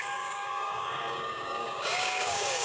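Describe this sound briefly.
Electric motors and gearing of an RC excavator whining in stops and starts as the cab swings and the boom and bucket move.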